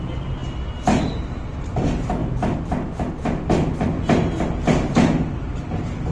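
Chef's knife chopping a vegetable on a plastic cutting board: two single knocks, then a run of even chopping strokes about three a second.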